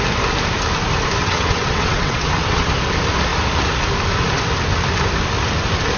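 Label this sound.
rain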